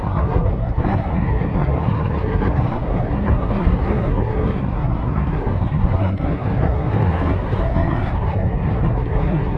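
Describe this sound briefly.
Steel roller coaster train running at speed through turns and hills: a loud, unbroken rumble of its wheels on the steel track under a rush of wind on the microphone, with a wavering high whine rising and falling now and then.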